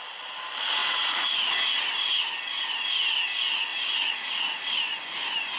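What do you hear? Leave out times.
Class 390 Pendolino electric train passing at speed.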